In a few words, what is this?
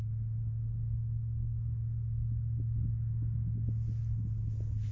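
engine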